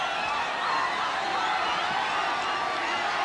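Cricket stadium crowd cheering and shouting, a steady mass of many voices, celebrating a run-out wicket.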